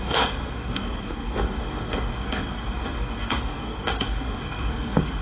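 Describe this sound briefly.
Scattered small clicks and taps from parts of an opened-up Lenovo ThinkPad laptop being handled.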